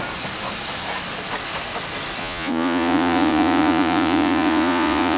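Frisco 1630, a 2-10-0 steam locomotive, rolling past on the rails, then about two and a half seconds in its steam whistle sounds one long, loud, steady blast.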